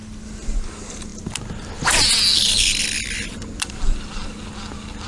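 Fishing rod cast: a fishing reel's spool whirs as line pays out for about a second, about two seconds in, its pitch falling as the spool slows. There is a sharp click before it and another after it.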